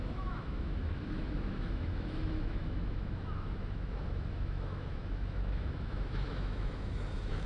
金城一路52巷, East Dist., Hsinchu City - Next to the construction site
Next to the construction site, traffic sound, Binaural recordings, Sony PCM D100+ Soundman OKM II